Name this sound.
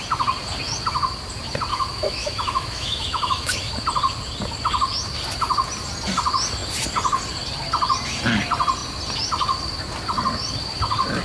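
bird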